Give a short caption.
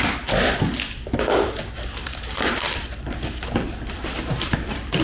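A cardboard shipping box being unpacked: packing tape torn, cardboard flaps and a foam insert handled, and a plastic bag crinkling. The sounds come in irregular rustles and tears.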